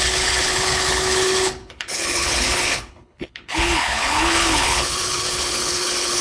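The electric motors and metal worm gears of a Diecast Masters 1:20 CAT 330D L RC excavator whir as the arm and bucket move. The whine stops and starts twice, about 2 and 3 seconds in. In the last, longest run the pitch dips and rises, and it stops near the end.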